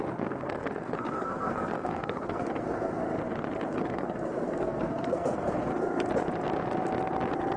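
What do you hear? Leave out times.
Go-kart engine heard from the driver's seat, running hard around a track.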